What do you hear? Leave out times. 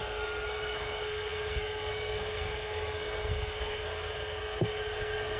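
Electric drive of railway level-crossing barriers humming steadily as the booms lower.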